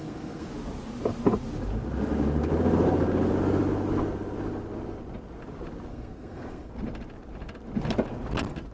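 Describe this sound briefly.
Off-road vehicle engine heard from inside the cab while climbing a rocky trail.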